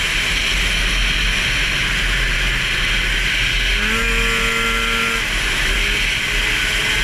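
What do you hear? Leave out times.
440 super stock racing snowmobile's two-stroke engine held flat out at a steady high pitch.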